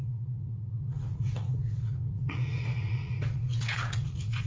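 A steady low hum, with faint rustling and ticking as an eyeshadow palette case is handled and opened, and a soft knock or two near the end.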